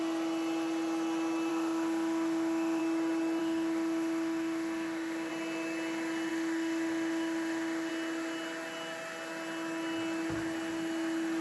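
Coral One robot vacuum running on turbo suction over carpet: a loud, steady, high-pitched fan whine over rushing air, briefly quieter about eight and a half seconds in.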